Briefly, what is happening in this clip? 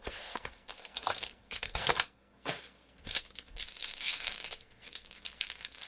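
Trading card box and pack wrappers being torn open and crinkled by hand: uneven rustling and ripping of paper and foil.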